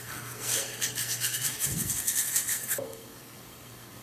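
Manual toothbrush scrubbing teeth in rapid back-and-forth strokes, the bristles wet but without toothpaste; the brushing cuts off abruptly about three seconds in.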